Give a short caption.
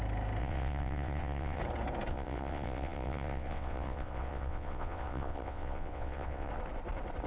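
Yamaha Serow's single-cylinder engine running under way, its pitch rising and falling several times with throttle and gear changes.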